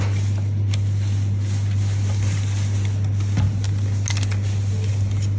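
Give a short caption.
A steady low hum with a few light clicks and taps.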